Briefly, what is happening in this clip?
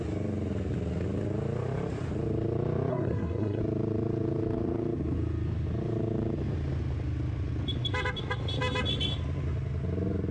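Yamaha R3 motorcycle's parallel-twin engine running under the rider, its pitch rising and falling as the revs change.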